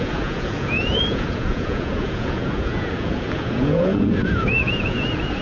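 Caspian Sea waves washing onto a sandy beach, a steady rush of surf. A voice calls out about three and a half seconds in, and short high chirps are heard about half a second in and again near the end, the last one a brief warbling trill.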